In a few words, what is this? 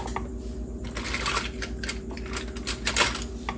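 circuit board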